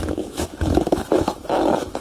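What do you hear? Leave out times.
Shoe polishing by hand.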